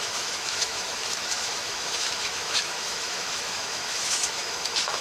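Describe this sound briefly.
Soft rustles and light taps of hands tying a ribbon bow on a paper scrapbook folio, over a steady hiss.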